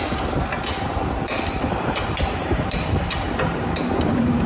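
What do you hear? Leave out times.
Sharp, irregular metal clicks and clinks of a socket wrench on a long extension, tightening the last bolt on an engine's cylinder-head cover. There are about a dozen.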